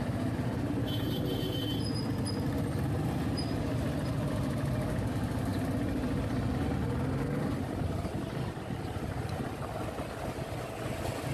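Motorcycle engine running at low speed in street traffic, easing off about eight seconds in.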